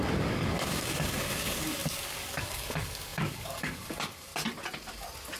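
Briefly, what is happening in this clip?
Water poured from a jug into a cooking pot on a wood fire.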